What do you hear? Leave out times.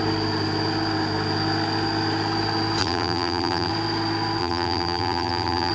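A Kubota tractor's diesel engine running steadily as it works a flooded rice paddy, pulling a leveling harrow on cage wheels.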